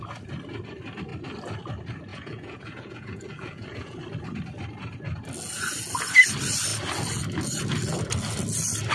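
Spinning reel's gears working as a fish pulls on a bent rod, over water sloshing against a small boat's hull, with one sharp knock a little past six seconds in.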